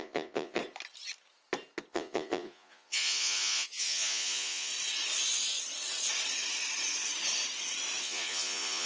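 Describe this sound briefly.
Compressed-air blow gun hissing in long blasts through a dishwasher's lower spray arm, blowing clogged debris out of its jets.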